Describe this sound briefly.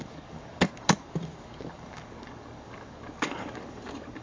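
Sharp plastic clicks and knocks from a clear plastic upright-vacuum dirt cup being handled and its latch worked on a wooden deck.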